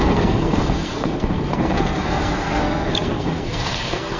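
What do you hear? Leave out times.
Riding noise of a fully rigid 2017 SE OM Duro with fat 27.5 × 3-inch tyres rolling over a leaf-covered dirt trail: a continuous low rumble from the tyres with constant small rattles and knocks from the bike over bumps, plus some wind on the microphone.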